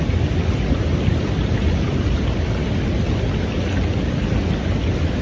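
Water rushing steadily through a gold sluice box, an even splashing noise with a heavy low rumble that does not let up.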